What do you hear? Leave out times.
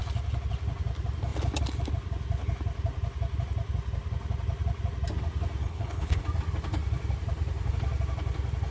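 Utility side-by-side (UTV) engine running steadily with a low, pulsing drone while the vehicle sits stuck in deep mud, with a few sharp knocks.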